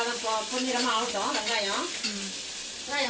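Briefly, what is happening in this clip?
Sliced onions sizzling in oil in an aluminium pressure cooker, being sautéed, while a metal ladle stirs and scrapes through them in two bouts of wavering, squeaky strokes.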